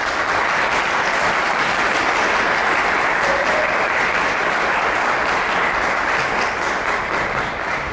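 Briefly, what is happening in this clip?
Audience applauding.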